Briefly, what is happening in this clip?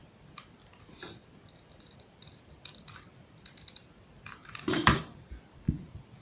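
Hands handling a satin ribbon flower, giving scattered soft rustles and small clicks with quiet gaps between them.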